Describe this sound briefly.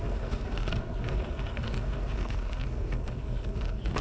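A steady low rumble with scattered light clicks and knocks, as of movement along a road.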